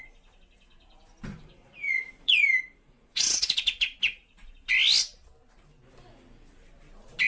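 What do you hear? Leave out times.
Kapas tembak (olive-winged bulbul) singing in repeated loud bouts.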